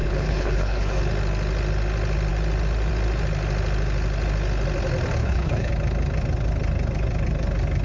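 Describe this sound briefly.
Mitsubishi Delica van's engine running while driving, heard from inside the stripped cabin with the engine cover off, so the engine is loud and close.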